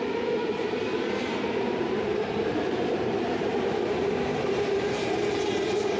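Winged micro sprint car engines racing as a pack on a dirt oval, blending into a loud, steady drone. Higher engine whines rise over it in the second half as cars pass close.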